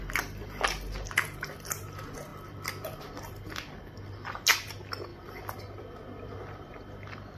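Close-miked eating sounds of a person chewing a mouthful of pounded yam fufu with black soup: irregular wet mouth clicks and smacks, the loudest about four and a half seconds in, then fewer and fainter.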